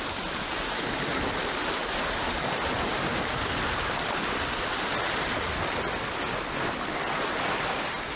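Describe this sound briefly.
Sea waves washing over a rocky shoreline, a steady surf hiss that swells and eases, with wind on the microphone.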